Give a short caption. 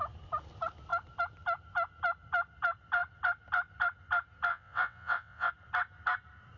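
Diaphragm mouth call blown by a turkey hunter, imitating a hen turkey's yelps to draw a gobble from roosted toms.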